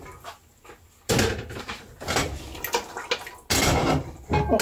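Four separate knocks and clatters from a plastic colander and a stainless steel pot as the last soaked chickpeas are tipped in and the pot is handled on the stovetop. The loudest comes near the end.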